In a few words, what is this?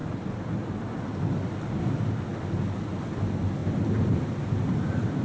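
thunder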